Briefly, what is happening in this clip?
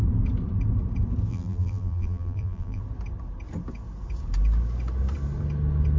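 Engine and tyre noise of a car driving, heard inside the cabin as a steady low rumble.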